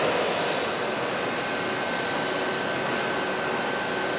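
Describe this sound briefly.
Airbus A340's four jet engines running steadily at low thrust as the airliner taxis, a continuous roar.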